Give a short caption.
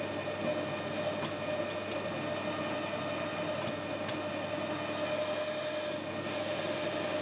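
A few metal clinks.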